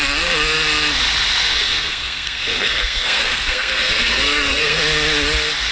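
Motocross bike engine pulling hard at full throttle, its pitch climbing, dropping, then climbing again about halfway through as the rider shifts and gets back on the gas, over a steady low wind rumble on the helmet-mounted microphone.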